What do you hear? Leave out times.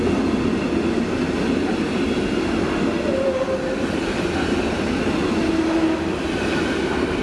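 Container wagons of a freight train rolling past on jointed track, a steady clatter of wheels on rails with a few brief wheel squeals.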